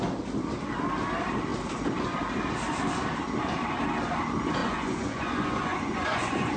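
Milking parlour machinery running with a steady mechanical hum and hiss. A few light clicks come around the middle, and one sharp knock near the end.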